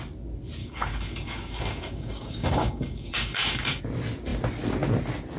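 Tabletop handling sounds as a disc-bound binder of paper game sheets is set down and opened: a few short knocks and clicks with light rustling, the loudest knock about three and a half seconds in.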